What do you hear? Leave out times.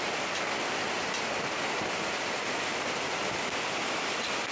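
Steady rush of flowing river water with an occasional sharp pop from the wood fire.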